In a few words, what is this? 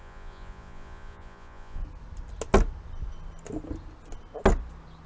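door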